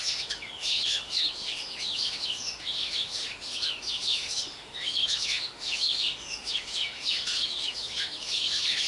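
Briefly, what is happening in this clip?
Small songbirds chirping and twittering in a dense, unbroken stream of short high-pitched notes.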